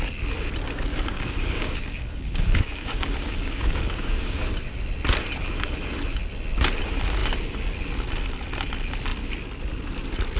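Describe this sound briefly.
Giant Trance mountain bike descending a dirt trail at speed: tyres rolling over the ground, chain and frame rattling, with frequent sharp knocks from bumps and landings. Wind buffets the action camera's microphone with a constant low rumble.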